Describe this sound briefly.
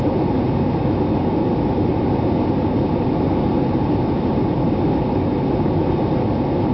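The 6.7-litre inline-six Cummins turbo-diesel of a 2011 Dodge Ram 3500 idling steadily, heard from inside the cab.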